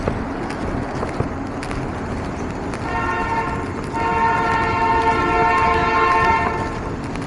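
Elevated train overhead giving a long, steady high-pitched tone of several pitches at once, starting about two and a half seconds in and lasting about four seconds with a brief break, over steady street traffic noise.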